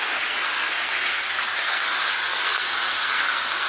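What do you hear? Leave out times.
Gas welding torch flame hissing steadily while a radiator seam is welded, with a couple of sharp metallic clicks.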